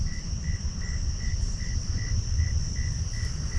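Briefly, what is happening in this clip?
Insect chorus in swampy woodland.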